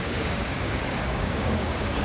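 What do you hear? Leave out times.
Steady rainy city-street noise: a low traffic rumble under a hiss of rain and wet pavement, slowly growing louder, with faint voices.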